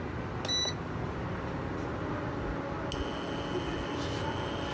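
A glass-top stove's touch control beeps once. About three seconds in, a click and a steady high-pitched whine start as the hob switches on under an empty frying pan.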